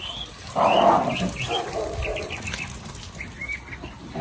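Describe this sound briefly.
Small dogs barking and yelping while chasing each other in play.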